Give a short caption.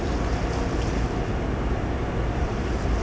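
Steady wind noise on the microphone over a continuous low rumble, with a faint steady hum running underneath.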